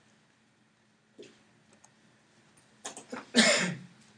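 A few soft clicks, then a single cough about three and a half seconds in, over a quiet room with a faint steady hum.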